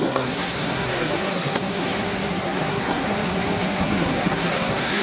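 Pixian chili bean paste sizzling in hot oil in a wok over a gas wok burner running at full flame, a steady hiss over a low burner roar, with a light ladle knock just at the start.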